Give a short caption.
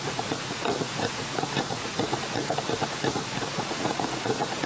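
A monkey chewing close to the microphone.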